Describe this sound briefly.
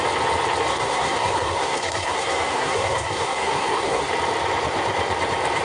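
Milling machine running with a smooth-shank end mill in a collet chuck cutting into a plastic block: a steady, even machining noise with a constant high whine that does not let up.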